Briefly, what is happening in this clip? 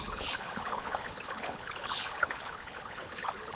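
Wooden dugout canoe moving on a calm river: soft water sounds and a couple of knocks on the hull.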